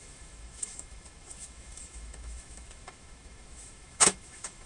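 Handling clicks from unseating a graphics card inside a PowerMac G5 case: a few faint ticks, then one sharp click about four seconds in and a couple more clicks near the end.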